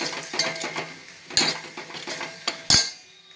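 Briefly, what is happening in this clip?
Steel ladle scraping and clinking against a stainless steel pot while stirring curd.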